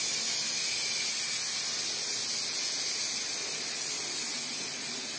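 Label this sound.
car wash equipment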